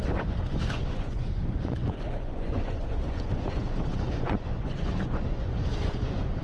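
Mountain bike riding a wet, heavily puddled trail: wind buffeting the microphone over tyres running through water and mud, with frequent sharp clicks and knocks from the bike rattling over the ground.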